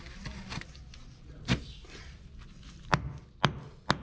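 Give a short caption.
A hand hammer knocking bricks into the side opening of a furnace to close it: one blow.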